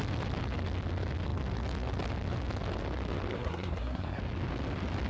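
Soyuz-2.1b rocket's first- and second-stage engines running about a minute into a normal flight: a steady deep rumble with a faint crackle.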